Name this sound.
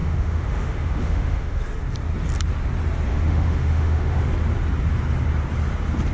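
car engine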